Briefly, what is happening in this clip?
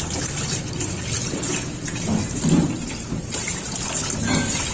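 Alcohol poured in a thin, steady stream from a plastic bottle into a plastic basin of lye-and-oil soap mixture, splashing and trickling into the liquid.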